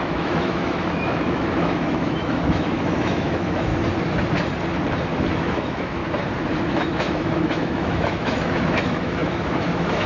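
Freight cars (tank cars and covered hoppers) rolling steadily past as they cross a steel railroad bridge, with the wheels clicking irregularly over rail joints above a continuous rumble and a steady low hum. The clicking grows more frequent from about three seconds in.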